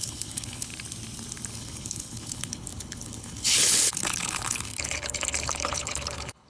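Water dripping and splashing onto bare soil from a brass backflow preventer, with a short, much louder rush of water spraying out of the valve body about three and a half seconds in. The water sound cuts off abruptly near the end.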